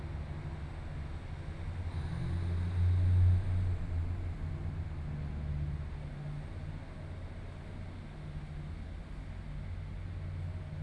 Walked through the underpass from the station platform to station exit, Binaural recordings, Zoom H4n+ Soundman OKM II
Yilan County, Taiwan, November 2013